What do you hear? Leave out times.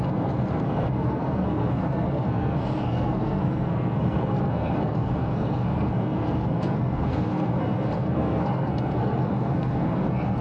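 Steady cabin noise of a Boeing 737-500 climbing: the CFM56 jet engines and the rushing airflow make an even, low roar that does not change, with a faint high steady tone above it.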